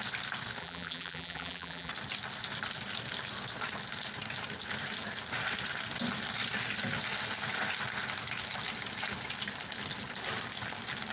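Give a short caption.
Breaded chicken fried steak frying in hot shortening in a cast-iron skillet as it is held down: a steady sizzle full of small crackles.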